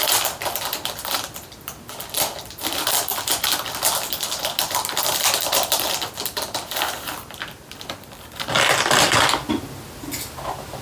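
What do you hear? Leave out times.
Clear cellophane sweet bag crinkling and crackling in irregular bursts as it is handled and cut open, with short sharp clicks among the rustling.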